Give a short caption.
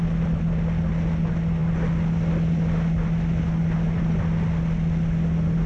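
Honda CB300F's single-cylinder engine running at a steady cruise, its pitch holding even, with wind noise rushing over the microphone.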